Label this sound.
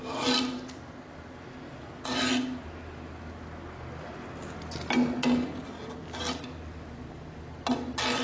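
ladle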